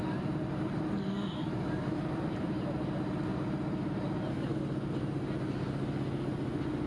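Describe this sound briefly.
Bus engine and road noise heard from inside the passenger cabin while driving: a steady low drone with no change in pace.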